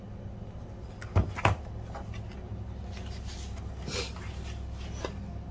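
Paper build-guide magazine being handled: two knocks as it is set down on the table about a second in, then a page turned with a rustle near the middle, over a steady low hum.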